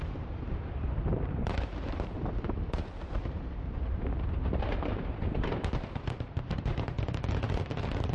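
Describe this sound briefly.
Fireworks display in its closing barrage: a rapid, continuous run of aerial shell bursts, many sharp bangs over a constant rumble.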